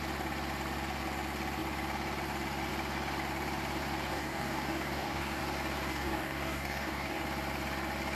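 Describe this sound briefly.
Zetor 7340 Turbo tractor's turbo diesel engine running at a steady speed, with no change in pitch or load.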